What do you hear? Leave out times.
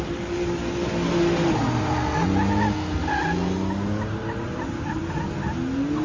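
Drift cars, BMW 3 Series saloons among them, sliding sideways with tyres squealing and scrubbing.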